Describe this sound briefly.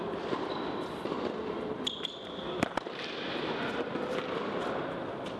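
Tennis ball being hit with a racket and bouncing on an indoor hard court.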